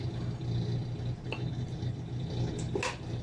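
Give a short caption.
Wooden spoon scooping thick spinach-and-mutton curry out of an aluminium pressure cooker, with a few sharp taps of the spoon.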